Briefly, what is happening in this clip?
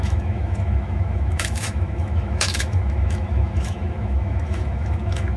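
Baby napa cabbage leaves being torn apart by hand and placed in a pot: a handful of crisp snaps and cracks.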